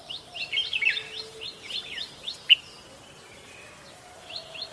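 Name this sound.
bulbul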